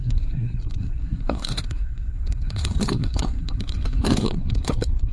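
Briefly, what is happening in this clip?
Low, steady rumble of a car driving, picked up by a dashcam inside the car.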